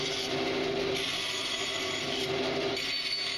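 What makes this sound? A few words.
bandsaw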